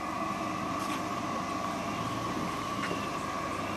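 2010 Jeep Wrangler Rubicon's 3.8-litre V6 running at low revs as it crawls over rocks, a steady drone with a few faint clicks.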